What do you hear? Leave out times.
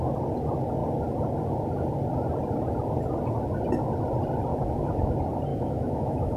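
Steady rush of river water flowing around boulders.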